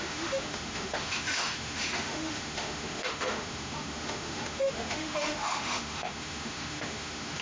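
A metal ladle stirring and scraping in small metal pots of braised hairtail stew, clinking irregularly against the pot rims. Under it, a steady sizzling hiss comes from the stew cooking over open gas flames.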